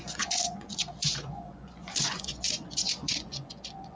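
10p coins clicking against one another as hands slide and turn them over on a towel: a scattered run of light, sharp clicks, at times several a second.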